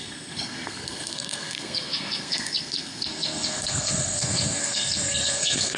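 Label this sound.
bird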